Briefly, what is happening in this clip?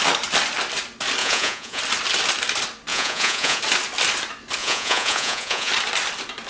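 Aluminum foil crinkling as hands fold the seams and crimp the ends tight around a wrapped chicken: a dense run of sharp crackles with a few brief pauses.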